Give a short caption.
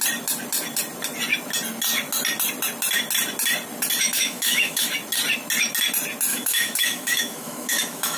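A metal spoon clinking and scraping against a bowl as the last of the sauce is spooned out over the chicken.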